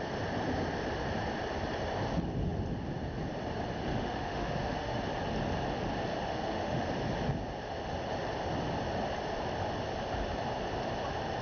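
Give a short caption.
Strong thunderstorm wind and heavy rain blowing against the microphone in a loud, steady rush.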